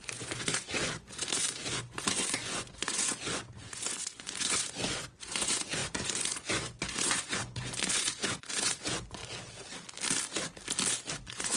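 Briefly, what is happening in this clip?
Hands squeezing dark, glossy clear slime in a plastic tub make sparse wet pops and clicks that grow more frequent.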